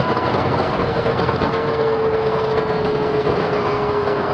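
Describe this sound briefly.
Boeing 737 MAX's CFM LEAP-1B engines running in reverse thrust during the landing rollout, heard from the cockpit as a steady loud roar with rushing runway noise. A steady tone within it slowly drops in pitch as the aircraft slows.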